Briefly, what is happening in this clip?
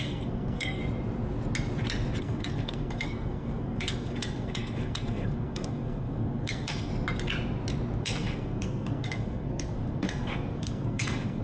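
Two metal ice cream spades clacking and scraping on a frozen stone slab as ice cream is chopped and folded with mix-ins: sharp, irregular clinks.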